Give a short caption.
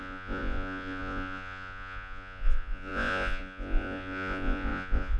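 Husaberg TE 300 two-stroke enduro motorcycle engine revving up and down again and again under changing throttle, heard from the rider's helmet camera over a steady low rumble.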